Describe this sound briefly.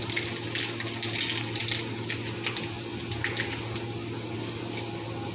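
A spoon stirring thick cheese sauce in a saucepan, scraping and tapping lightly against the pan.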